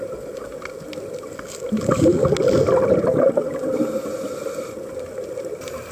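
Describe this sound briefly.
Underwater sound on a scuba dive.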